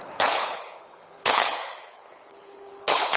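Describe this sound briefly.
Gunshots on a firing range.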